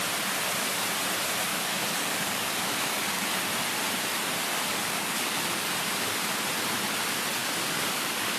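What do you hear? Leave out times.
Waterfall cascading down a rock face close by: a steady, loud rush of falling water.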